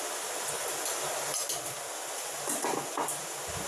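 Spoon and utensils clinking and knocking against a metal kadai and steel containers while sugar is added to the masala, several clinks with a cluster near the end, over a steady hiss.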